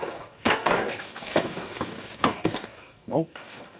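Several sharp knocks and light clatters, irregularly spaced, with a short vocal sound from a man a little past three seconds in.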